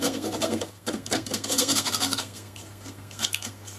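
Palette knife scraping thick dark oil paint onto a painting board, a gritty scratching in quick short strokes that thins out to faint scratches in the second half.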